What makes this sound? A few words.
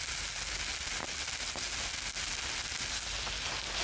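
steak sizzling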